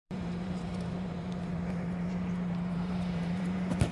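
Football kicked off the turf: a sharp smack of the foot striking the ball near the end, over a steady low hum and rush of the air-supported indoor practice dome.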